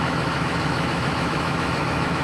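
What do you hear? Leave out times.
Large diesel engine idling steadily.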